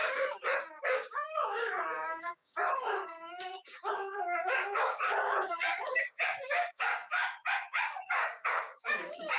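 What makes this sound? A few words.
dog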